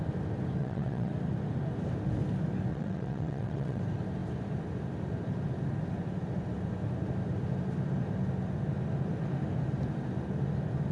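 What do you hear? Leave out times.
Solaris Urbino 18 III articulated city bus driving, heard from inside the passenger cabin: a steady engine drone mixed with road and tyre noise.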